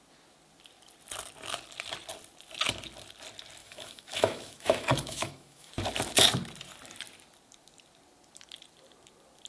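Chef's knife sawing through a seared steak topped with melted cheese and pepperoni, on a plastic cutting board: a run of crunchy, crackling cutting strokes that stops about three-quarters of the way through, followed by a few faint ticks.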